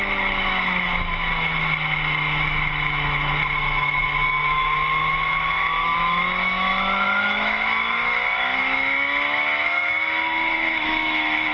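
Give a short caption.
Sport motorcycle engine running hard, heard from the bike's tail with wind noise rushing over the camera.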